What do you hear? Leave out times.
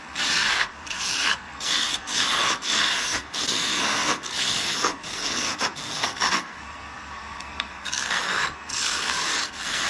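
A turning tool cutting a spinning glued-up wood blank on a lathe.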